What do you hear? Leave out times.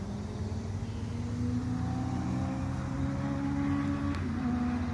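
Engine of a passing vehicle at some distance.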